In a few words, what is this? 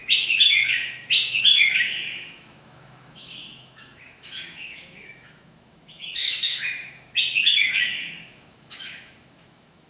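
bulbul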